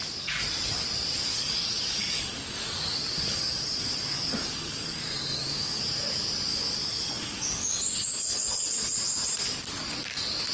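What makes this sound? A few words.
insect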